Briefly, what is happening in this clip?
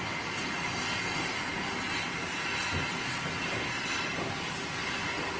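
Railway carriage running along the track, heard from on board: a steady rumble and clatter of wheels on rail, with now and then a faint click at a rail joint.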